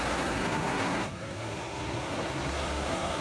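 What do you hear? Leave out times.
Competition pulling-vehicle engine running very loud at full power under load, its pitch wavering.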